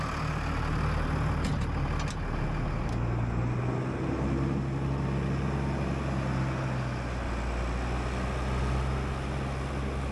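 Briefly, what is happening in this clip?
Diesel engine of a John Deere 844 wheel loader running steadily.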